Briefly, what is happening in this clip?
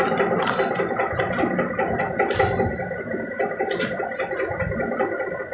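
Windmill puzzle cube being turned by hand.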